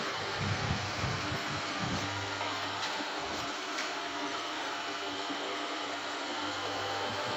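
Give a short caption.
Motor-driven cold-press oil ghani (chekka ganuga) running: a steady mechanical hum and rush from the drive, with irregular low thumps and grinding as the rotating mortar crushes oilseed.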